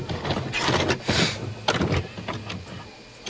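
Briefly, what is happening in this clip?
Videocassette recorder mechanism working as a tape is loaded and set to play: a run of irregular mechanical clicks and clunks over a low motor whirr.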